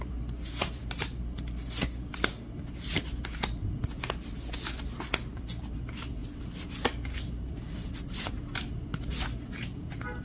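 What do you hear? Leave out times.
Magic: The Gathering trading cards being handled and flipped through one at a time: faint, irregular snaps and slides of card stock over a low steady room hum.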